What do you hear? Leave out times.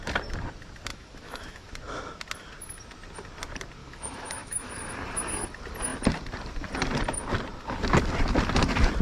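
Mountain bike riding downhill on a trail: tyres rolling over dirt and rock, with the bike rattling and clicking over bumps.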